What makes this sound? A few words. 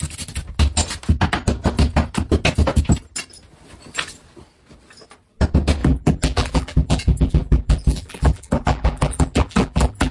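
hammer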